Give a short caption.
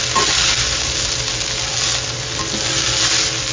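Spatula stirring cooked rice through cumin seeds in a hot pan with oil and ghee.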